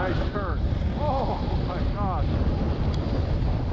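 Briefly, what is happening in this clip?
Wind buffeting the microphone as a snowboard carves across firm, wind-packed snow under a traction kite, with the board's edge scraping the crust.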